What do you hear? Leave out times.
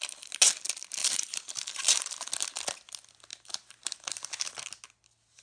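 Foil booster-pack wrapper being torn open and crinkled by hand.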